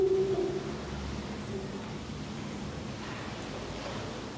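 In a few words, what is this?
voice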